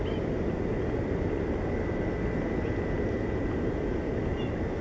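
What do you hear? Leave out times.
Steady low outdoor background noise with a faint, steady high-pitched whine.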